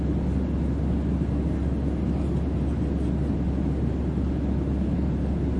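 Airliner passenger cabin noise: a steady, even rumble of engines and airflow, with most of the sound low down.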